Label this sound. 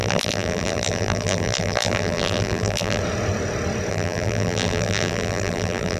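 room tone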